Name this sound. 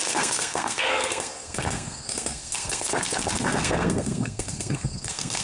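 paintball marker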